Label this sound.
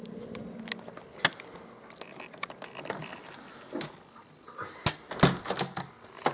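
helicopter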